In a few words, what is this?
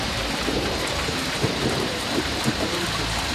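rain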